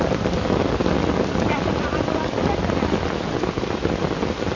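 Rain falling steadily: a dense, even hiss with no pauses.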